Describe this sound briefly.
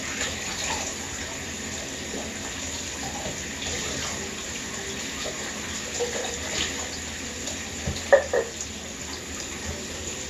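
Water running and splashing in a bathtub as a small dog is washed.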